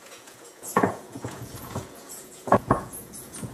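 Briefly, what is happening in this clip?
Wooden spatula stirring sticky melted marshmallow in a ceramic bowl, knocking against the bowl a few times.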